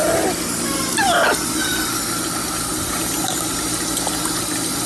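Bath tap running steadily into a filling tub. Two short falling squeaks come in the first second and a half, the second the louder, and there is one sharp click about three and a half seconds in.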